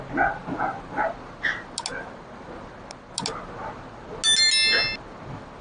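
Two sharp clicks, then near the end a brief, high metallic bell-like ring made of several quick strikes lasting under a second, with faint murmuring at the start.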